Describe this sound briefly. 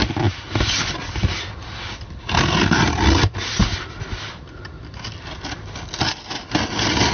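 A wrapped cardboard parcel being cut and torn open by hand: irregular tearing and crinkling of paper and plastic wrapping, with scattered scrapes and knocks of cardboard.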